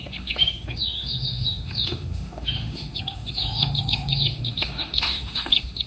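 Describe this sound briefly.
Kingfisher nestlings begging for food.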